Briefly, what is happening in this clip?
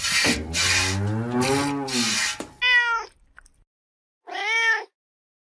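Chickens clucking and calling.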